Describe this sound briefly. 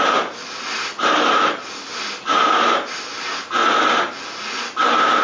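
A 16-inch latex balloon being blown up by mouth.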